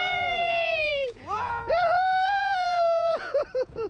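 Men's excited, drawn-out shouts: one long cry that slides down in pitch, then a second, longer held one, cheering as a hooked tautog (blackfish) comes up at the surface.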